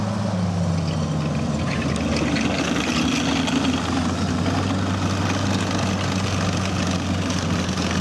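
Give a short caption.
Studebaker M29 Weasel's six-cylinder engine driving the tracked vehicle across a field.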